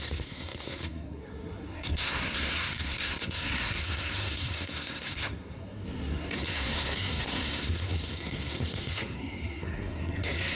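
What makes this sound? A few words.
arc welder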